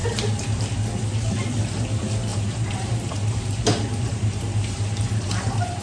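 Tap water running into a sink while fish are being cleaned, over a steady low hum, with a couple of sharp knocks.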